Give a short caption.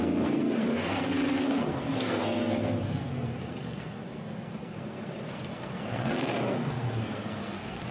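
Engines of offshore performance powerboats running hard at speed over rough water, over a steady rush of spray.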